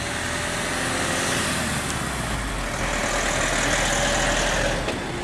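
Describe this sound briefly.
Road traffic with engines running.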